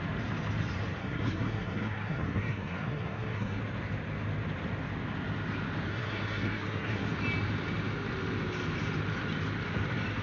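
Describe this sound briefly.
Steady road noise inside a car cabin at highway speed: a low engine and tyre hum under a broad rush of wind and road noise.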